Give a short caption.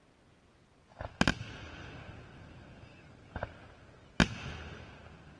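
Aerial firework shells bursting.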